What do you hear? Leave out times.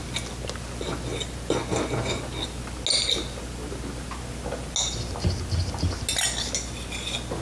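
Metal fork clinking and scraping against a ceramic dinner plate, with a few sharp clinks among softer taps, over a steady low hum.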